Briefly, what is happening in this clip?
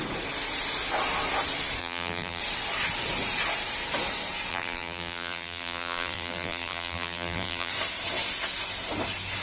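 High-pressure washer jet spraying water onto a truck cab: a steady hiss.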